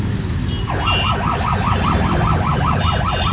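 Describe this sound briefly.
A column of motorcycles passing at low speed, their engines making a steady low rumble.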